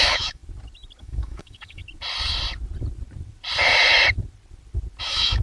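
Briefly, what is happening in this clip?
Barn owls hissing in the nest.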